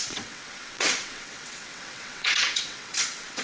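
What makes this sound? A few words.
cordless drill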